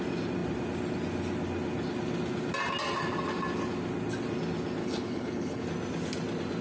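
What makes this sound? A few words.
frying pan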